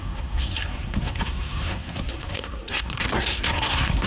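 Pages of a spiral-bound paper notebook being handled and turned: a run of crisp paper rustles and small clicks.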